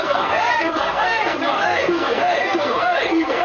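A group of men chanting a host-club call together, many voices overlapping in a quick, steady rhythm, part of a drawn-out "arigatou gozaimasu" (thank you very much).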